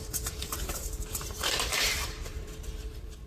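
Paper seed packet being handled and opened: light rustles and clicks, then two brief crinkles about one and a half seconds in. Underneath is a faint steady hum from the hydroponic unit's water pump, which is running.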